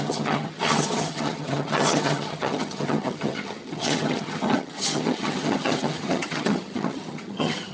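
A toy poodle scrubbing and rubbing its body along a fabric sofa cover and cushions, making irregular scuffing and rustling strokes, the loudest about once a second. The dog is trying to rub off freshly applied Frontline flea treatment after a shampoo.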